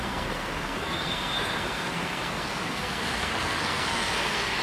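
Steady rushing outdoor background noise, with faint short high chirps every second or so and a brief thin whistle-like tone about a second in.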